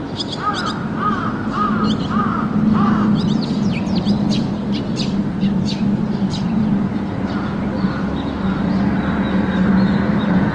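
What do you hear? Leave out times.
Fledgling barn swallows on a wire giving high chirping begging calls while waiting to be fed.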